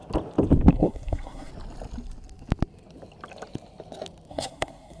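Water splashing and sloshing against the hull of a model RC boat for about two seconds, followed by a few sharp knocks and clicks on the hull.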